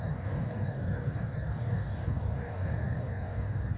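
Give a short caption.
Boeing 777-300ER airliner on final approach, its two GE90-115B turbofan engines running with a low rumble and a faint whine.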